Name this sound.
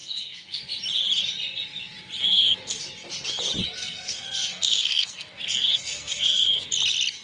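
budgerigar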